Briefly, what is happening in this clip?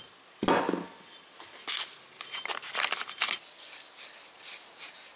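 Paper towel rubbing over a small aluminium engine part.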